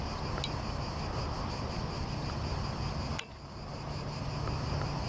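Steady high-pitched chirring of crickets. A faint tick comes under half a second in, and a single sharp click about three seconds in, after which the background briefly drops away and comes back.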